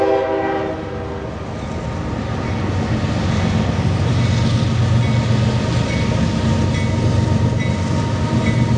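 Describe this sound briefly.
Union Pacific diesel freight locomotives approaching.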